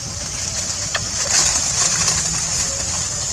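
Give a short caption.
Outdoor ambience on dry leaf litter.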